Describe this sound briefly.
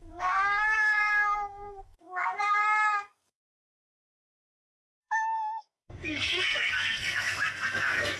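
Domestic cats yowling.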